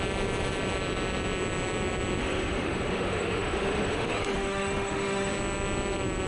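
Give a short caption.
Propeller aircraft in flight, heard from a camera mounted on it: a steady engine drone with many even overtones that dips in pitch a few times, over wind rush on the microphone.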